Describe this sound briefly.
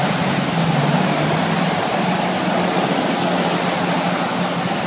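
Steady rain hissing on a wet street and pavement.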